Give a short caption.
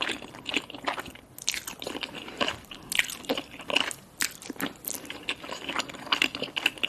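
Close-miked chewing and wet mouth sounds of a person eating soft fries smothered in melted cheese and sauce, with many small sticky clicks and smacks.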